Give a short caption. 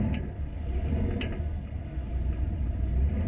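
A vehicle engine running, a steady low rumble whose pitch shifts up and down several times.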